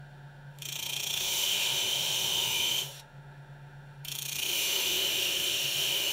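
Thin steel blade scraping into a spinning wooden ring blank on a lathe, parting off the rings: two cuts of about two seconds each, over the steady low hum of the running lathe.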